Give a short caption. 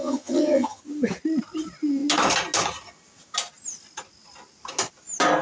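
Irregular clicks, taps and knocks of a handheld electric circular saw's housing and parts being handled and worked on by hand, as its burnt carbon brush is dealt with.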